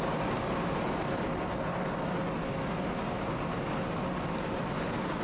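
Loud, steady drone of a berthed container ship's heavy machinery, with a faint constant hum running through it.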